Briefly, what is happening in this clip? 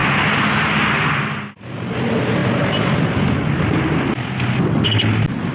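Street ambience with traffic, picked up by a phone microphone.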